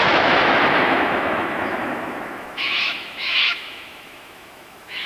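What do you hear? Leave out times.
A single rifle shot.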